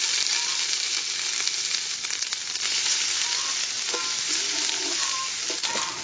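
Pounded curry paste sizzling in hot soybean oil in an aluminium pot, a steady frying hiss, as it is stirred with a wooden ladle.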